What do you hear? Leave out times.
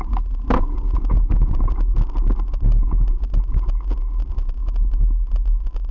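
Mountain bike ride on a bumpy dirt singletrack, heard through a bike- or helmet-mounted camera: a loud, continuous low rumble with constant irregular knocking and rattling as the camera jolts over the trail.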